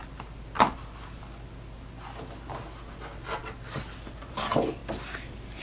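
Large fiber-based photographic prints being handled and flipped through: a sharp tap about half a second in, then soft paper rustling and sliding, busiest near the end as the next print is turned up.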